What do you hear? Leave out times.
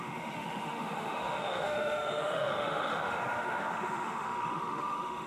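G-scale model diesel locomotive hauling freight cars running along the garden railway track.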